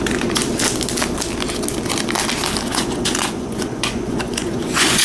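Crinkling and crackling of a small foil candy packet being handled and torn open, with a louder burst of rustling near the end.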